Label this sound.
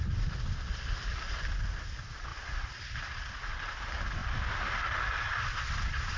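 wind noise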